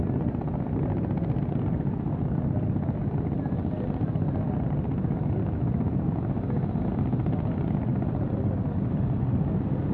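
Steady low drone of a river vessel's diesel engine under way, with a faint steady hum running through it.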